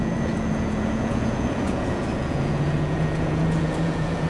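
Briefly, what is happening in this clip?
Interior sound of an Alexander Dennis Enviro400 Hybrid diesel-electric double-decker bus on the move: a steady low engine drone and a high electric motor whine over road noise, with scattered small rattles.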